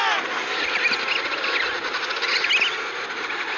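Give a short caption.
Emperor penguins calling in a colony.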